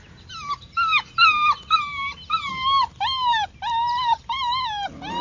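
A goldendoodle whining: a run of short, high-pitched whimpering cries, about two a second, each bending up and down in pitch.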